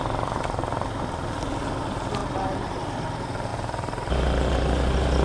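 Single-cylinder motorcycle engine running as the bike is ridden, a steady low drone. About four seconds in the sound steps up suddenly and gets louder, with a heavy low rumble.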